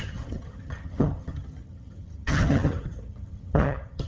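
Knocks and clatter of small boxes and plastic eggs being handled on a table: a loud, short clatter about two and a half seconds in and a sharp knock just over a second later, with lighter taps between.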